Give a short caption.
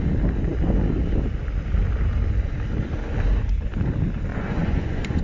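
Wind rushing over an action camera's microphone on a moving mountain bike, mixed with the rumble of tyres and the rattle of the bike on a dirt and rock trail.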